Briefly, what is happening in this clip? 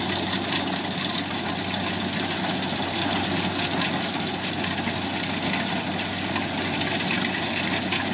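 Kubota rice combine harvester running steadily under load as it cuts through standing rice, its engine drone mixed with the mechanical rattle of the cutter and threshing works. It grows a little louder as the machine comes closer.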